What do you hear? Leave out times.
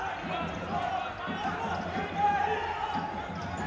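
A futsal ball being kicked and touched on a hard indoor court, with scattered sharp knocks as it is passed and dribbled. Players' and spectators' voices call out throughout, ringing in a large sports hall.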